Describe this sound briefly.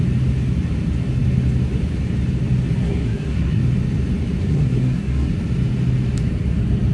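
Jet airliner cabin noise in flight: a steady low rumble.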